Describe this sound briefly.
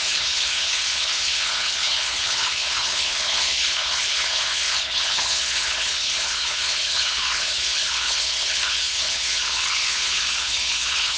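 Small air-powered disc sander grinding along the edge of a curved wooden boat frame, running steadily with a high hissing sound.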